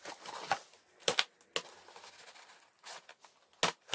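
Cardboard box and its packing being handled and pried open: irregular sharp crackles and taps of cardboard and paper, with short pauses between them.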